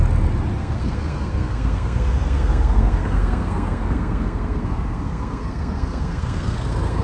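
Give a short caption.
Street traffic: a motor vehicle passes close by.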